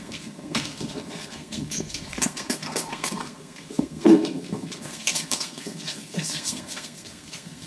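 A dog's claws clicking and pattering on a hard floor as it moves about, with one louder thump about four seconds in.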